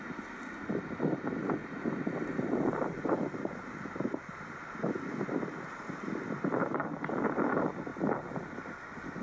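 Wind buffeting the microphone outdoors, under a steady rush of noise broken by irregular rustles and knocks.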